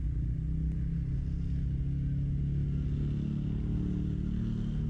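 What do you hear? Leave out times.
Wind buffeting the microphone, a loud low rumble.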